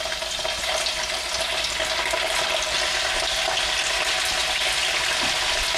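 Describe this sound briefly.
Egg-and-cornflour-coated beef strips sizzling and crackling as they fry in hot oil.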